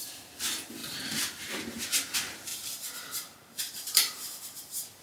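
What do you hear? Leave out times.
A wide-tooth hair pick raked again and again through a curly wig, making a series of short, irregular rustling strokes.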